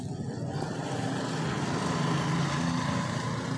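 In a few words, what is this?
vehicle engine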